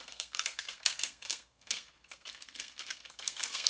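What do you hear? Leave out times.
Protective plastic wrap being worked and peeled off a drone's remote controller: rapid, irregular crinkling and crackling.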